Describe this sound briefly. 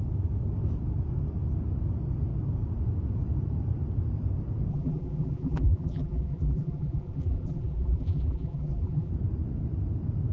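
Airbus A350-900 taking off, heard inside the cabin: the Rolls-Royce Trent XWB engines at takeoff power make a loud, steady rumble that eases slightly over the stretch.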